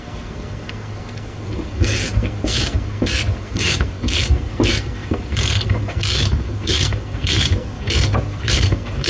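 Socket ratchet wrench clicking in quick back-and-forth strokes, close to two a second, starting about two seconds in, as it turns a nut on a cast-iron hydraulic control valve.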